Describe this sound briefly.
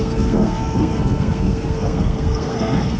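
Steady machine hum from a running hay baling press.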